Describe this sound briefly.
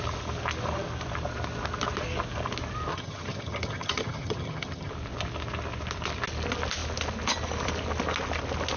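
A large pot of bamboo shoot and pig leg soup boiling steadily.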